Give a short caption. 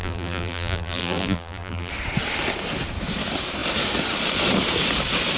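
Wheeled snow pusher's plastic blade scraping along a concrete sidewalk as it shoves snow, in two long pushes.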